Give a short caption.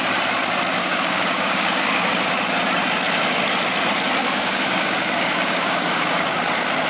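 Diesel engines of vintage Fiat tractors running steadily under load while pulling ploughs, with no break in the engine sound.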